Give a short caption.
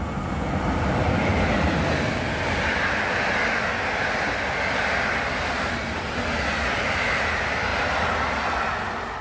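Passenger train hauled by an EP07 electric locomotive running through a station at speed.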